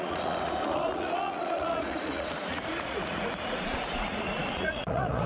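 Large football crowd in a stadium, many fans shouting and chanting close by. The sound changes abruptly about four and a half seconds in to a fuller, denser crowd sound.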